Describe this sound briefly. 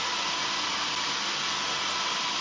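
Fimaksan multi-rip circular saw, a stack of blades on one vertical arbor, ripping a log lengthwise: a steady high-pitched whine and hiss of cutting.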